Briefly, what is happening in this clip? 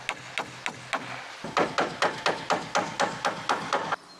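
Hammer driving nails into wooden roof boards.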